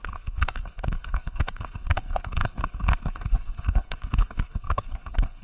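Chocolate Labrador retriever running through the woods with a camera strapped on: a rapid, irregular run of thuds and knocks from its bounding paws and body jolting the mount, over dry leaf litter.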